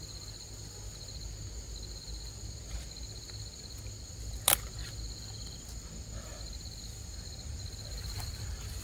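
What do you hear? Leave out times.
Insects chirring steadily at two high pitches over a low rumble.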